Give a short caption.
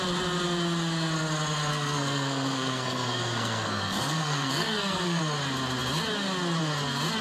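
TM KZ-R1 125 cc two-stroke shifter kart engine, heard onboard.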